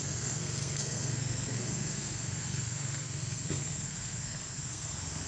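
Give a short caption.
Dry leaf litter crackling now and then as monkeys move over it, over a steady low rumble.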